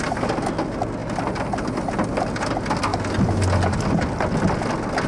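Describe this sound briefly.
Rain hitting a vehicle's windshield and body from a thunderstorm: a steady, dense run of small drop impacts.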